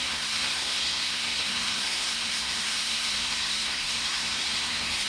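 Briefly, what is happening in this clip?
Oxy-fuel cutting torch hissing steadily as it cuts a hole through a thick steel forklift fork, throwing sparks.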